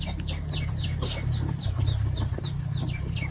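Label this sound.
duckling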